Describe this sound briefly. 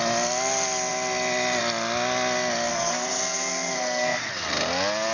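Husqvarna 128R brush cutter's two-stroke engine running at high revs while its string-trimmer head cuts grass. Several times the engine speed drops briefly and climbs straight back up.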